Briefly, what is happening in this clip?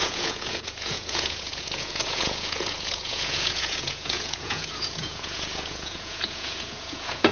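Breakfast-table noises: a cereal packet rustling and crinkling.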